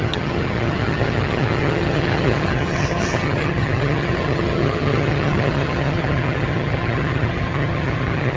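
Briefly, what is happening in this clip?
Fishing trawler's engine running with a steady low drone.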